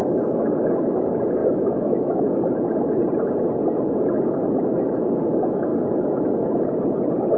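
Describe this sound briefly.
Steady underwater water noise of an aquarium tank.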